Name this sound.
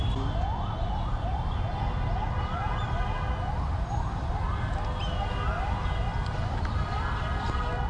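siren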